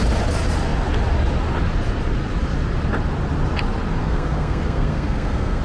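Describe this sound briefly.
Street traffic: passing cars and other vehicles, with engine and tyre noise making a steady low rumble.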